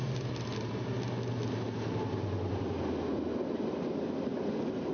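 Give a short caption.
Irish Rail 071 class diesel locomotive's EMD two-stroke V12 passing.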